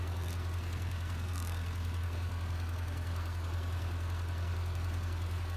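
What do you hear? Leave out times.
Small vintage tractor engine idling steadily.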